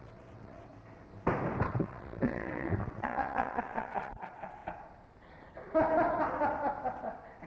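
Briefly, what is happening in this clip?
A man laughing loudly in repeated bursts.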